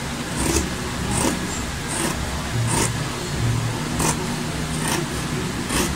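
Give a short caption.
Scissors snipping through fabric folded in four layers, cutting along a curved pattern line.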